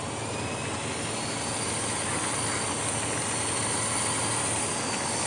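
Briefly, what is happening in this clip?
Motorized Lego Technic RC car driving on asphalt: a high electric-motor whine with faint tones that shift in pitch, over a hiss. It grows louder as the car comes closer.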